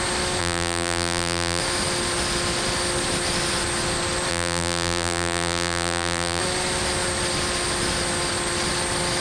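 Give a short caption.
Bixler 2 foam RC plane's electric pusher motor and propeller running at steady throttle, a constant whine with several held tones, heard from its onboard camera over a rush of air.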